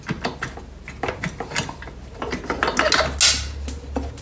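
Small clicks and clinks of metal parts being handled on the top end of a 50cc two-stroke moped engine as the cylinder head is worked loose, with a louder clatter about three seconds in.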